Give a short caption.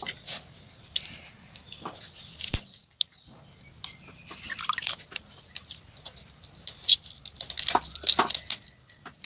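Scissors snipping through the fins and gills of a raw tilapia: crunchy cutting with scattered sharp clicks of the blades.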